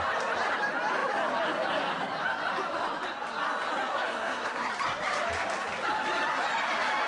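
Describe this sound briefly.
Many people laughing and chattering together, continuously.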